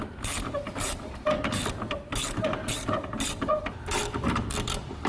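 A wrench tightening steel brake line flare nuts on a master cylinder: a run of irregular metallic clicks and ticks.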